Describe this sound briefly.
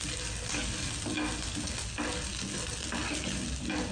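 Dried red chillies, shallots, garlic, ginger and urad dal sizzling in hot oil in a nonstick frying pan, with a wooden spatula scraping and tapping the pan as they are stirred.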